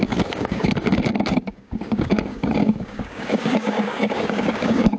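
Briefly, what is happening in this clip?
A loose action camera, its mount broken, rattling and rubbing hard and without pause against a mountain bike and its rider as the bike rides a dirt trail.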